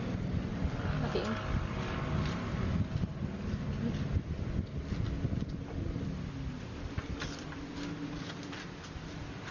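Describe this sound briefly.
A motor engine running steadily in the background, its low hum shifting slightly in pitch and level, with a constant high hiss above it.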